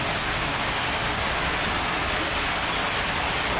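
Water rushing and spraying through a water-coaster tube around a sliding rider, a steady hiss, with a short knock about three and a half seconds in.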